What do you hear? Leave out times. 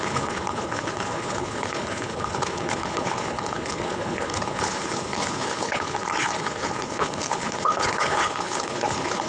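An egg and mushroom omelette sizzling in a stainless steel mess tin.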